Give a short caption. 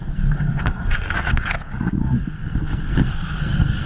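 Strong wind buffeting the microphone in gusts, over the rush of a kiteboard skimming across choppy water.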